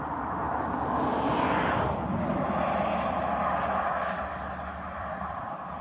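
A vehicle passing by, its rushing noise swelling and then fading, with a hiss that drops in pitch as it goes past about two seconds in.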